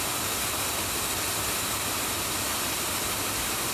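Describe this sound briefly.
Whitewater of the Clark Fork River at high flow rushing over a surfing wave, a loud, steady, even noise.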